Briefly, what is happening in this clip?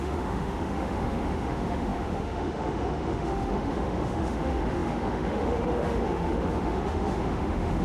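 Docklands Light Railway train running, heard from inside the carriage: a steady rumble of wheels and motors on the track.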